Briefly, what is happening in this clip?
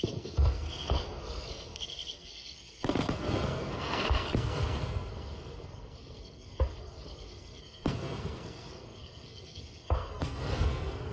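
Distant aerial fireworks display: shells bursting in irregular clusters of sharp bangs, each group trailing off in a long rolling rumble.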